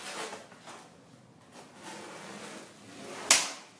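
A folded-steel katana striking a samurai kabuto helmet at full force: one sharp, loud impact about three and a half seconds in, with a short fading ring, after some soft handling noise. The helmet is tested to dent under such a blow but not be cut through.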